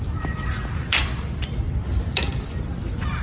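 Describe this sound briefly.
Handheld toy spin-top launcher being fired and handled: a few sharp plastic clicks and snaps, five in all.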